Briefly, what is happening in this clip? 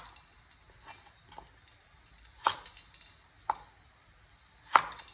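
Carrot pieces being chopped with a broad-bladed kitchen knife on a wooden cutting board.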